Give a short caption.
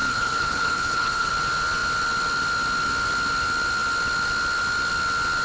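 A GEPRC CineLog35 3.5-inch cinewhoop drone's motors and propellers, heard from the drone itself.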